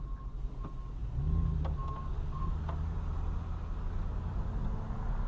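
Car engine and road noise heard from inside the cabin; the engine picks up about a second in and rises a little near the end. A tow truck's reversing beeper sounds faintly as short beeps in the first half.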